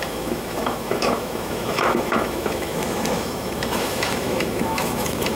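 Mostly near silence, with a few faint clicks and small knocks, the two clearest about one and a half seconds in, as a bicycle front wheel's axle is guided into the front fork dropouts.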